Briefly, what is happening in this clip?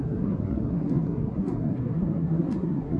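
Steady low drone of an Airbus airliner's cabin in flight: jet engines and airflow heard from a window seat, with a few faint clicks.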